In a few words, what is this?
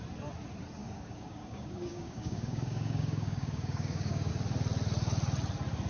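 motor vehicle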